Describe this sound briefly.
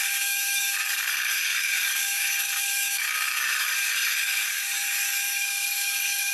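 Metal lathe starts up with a low motor hum.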